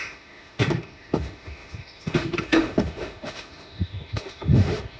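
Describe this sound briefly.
Irregular metal clanks and knocks from the footplate of a steam roller being worked on.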